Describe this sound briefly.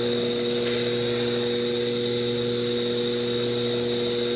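Steady electrical mains hum, a low drone made of several steady tones.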